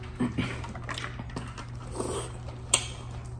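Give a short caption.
Biting and chewing with a plastic food bag and plastic gloves rustling, scattered small clicks and crinkles.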